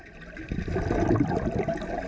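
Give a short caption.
Water sloshing and gurgling as heard by a camera held underwater beside a shark cage, muffled and uneven.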